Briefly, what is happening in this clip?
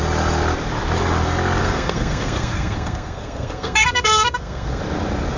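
Yamaha R15M motorcycle's single-cylinder engine running at low speed in congested road traffic.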